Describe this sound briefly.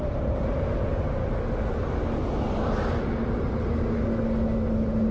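Honda SH 300 scooter under way: its single-cylinder engine running with a dense, steady rush of riding noise.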